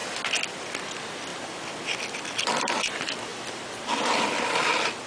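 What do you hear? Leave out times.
A lop rabbit nudging and shoving an empty plastic food container about on a tile floor: scattered light clicks and taps in clusters.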